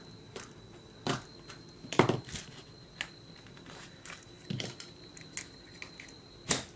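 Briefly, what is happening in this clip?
Plastic clicks and knocks from a three-pole magnetic contactor's case being handled and pried apart by hand. The taps come irregularly.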